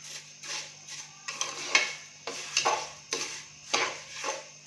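Wooden spatula stirring and scraping sugar moistened with a little milk around the bottom of a nonstick pot, in repeated strokes about two a second, as the sugar is worked to melt into syrup.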